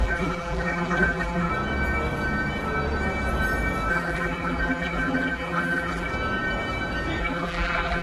Rijeka, Croatia, ShopAlarm - StreetSundayAlarm - AWARE - Loud part from 1:30